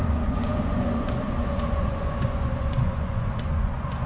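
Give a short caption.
Steady rumble of highway traffic on the Pennsylvania Turnpike, with a faint steady whine running through it.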